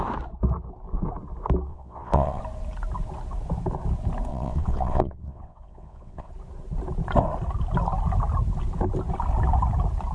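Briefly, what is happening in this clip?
Muffled underwater noise picked up by a camera in a waterproof housing.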